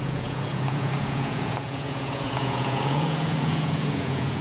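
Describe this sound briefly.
Road traffic.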